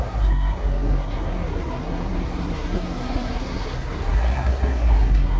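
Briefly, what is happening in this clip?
A motor vehicle passing.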